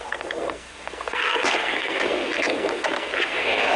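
Crackling hiss with scattered clicks on the crew intercom audio channel, swelling in about a second in and then holding steady.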